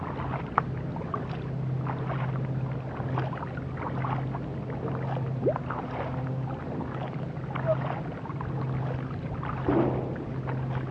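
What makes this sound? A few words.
kayak paddling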